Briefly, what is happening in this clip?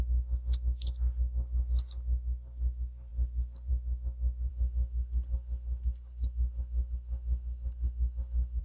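Scattered clicks of a computer mouse and keyboard as a 3D program is worked by hand, over a low steady hum.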